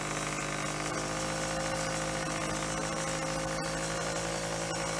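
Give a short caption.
Bench grinder running with a wire wheel while a rusty chrome motorcycle exhaust pipe is held against it, the wire brush scratching rust off the metal over the steady motor hum.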